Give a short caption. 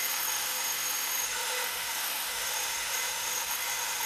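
The router spindle of a BobsCNC E3 desktop CNC runs at high speed with a steady high-pitched whine while its V-bit carves star shapes into wood. The pitch sags slightly a few times as the bit bites in.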